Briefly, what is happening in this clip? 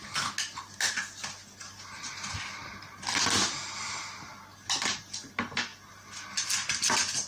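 Small clicks and taps of makeup compacts and brushes being handled and put down on a table.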